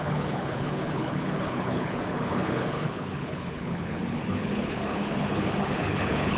大仁街, Tamsui District, New Taipei City - Vendors Publicity
Old street, Traffic Sound, Vendors Publicity
Zoom H2n MS+XY
New Taipei City, Taiwan, 12 March 2016, 21:30